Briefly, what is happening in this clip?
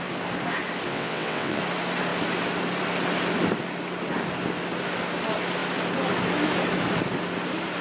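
Sightseeing boat under way: a steady engine hum under a loud, even rush of water against the hull.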